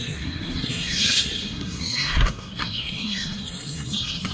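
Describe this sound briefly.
Wild songbirds chirping and calling, many short scattered calls overlapping, with a few thumps.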